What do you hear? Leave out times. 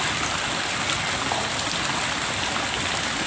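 Water splashing steadily into a swimming pool, a continuous even patter with no break.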